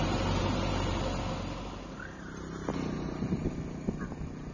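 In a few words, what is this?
backhoe loader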